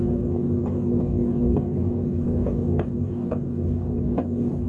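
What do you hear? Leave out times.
Cabin noise inside a JR 485-series electric train leaving a station and running on: a steady rumble with a constant hum, broken by a few scattered sharp clicks.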